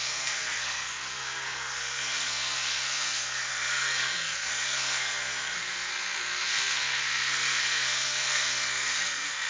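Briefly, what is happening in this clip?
A small motor or engine running steadily.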